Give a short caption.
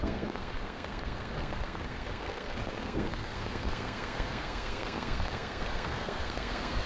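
Steady rain falling on a city street.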